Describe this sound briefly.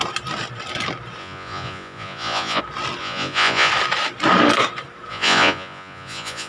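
Serrated bread knife sawing back and forth through a crusty sourdough loaf on a wooden cutting board: runs of short rasping strokes with crackling crust.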